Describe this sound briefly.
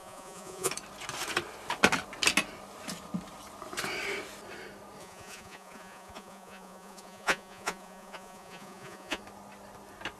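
Hand work at a cobbler's wooden workbench.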